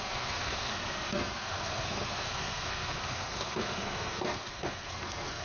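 Steady hiss of food cooking on the stove: the pan of minced beef sizzling and the pot of pasta water boiling. A utensil knocks sharply against a metal pot four times, the first near the start and three close together past the middle.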